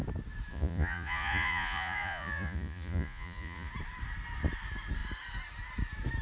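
Gamecocks crowing: one loud crow about a second in, falling in pitch at the end, with more crowing farther off. An uneven low rumble runs underneath.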